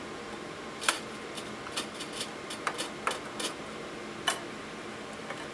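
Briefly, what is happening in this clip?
Irregular small metallic clicks and ticks as the small screws holding a server CPU heatsink are undone by hand, over a faint steady hum.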